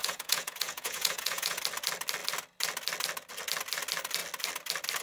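Typewriter key strikes: a rapid, uneven run of sharp clicks, several a second, with a few brief pauses, as typed-out text appears.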